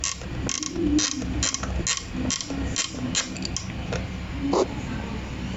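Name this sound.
iron dial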